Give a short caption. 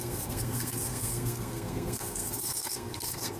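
Wax-paper wrapper of a 1990 Fleer baseball card pack crinkling and crackling as it is peeled open by hand.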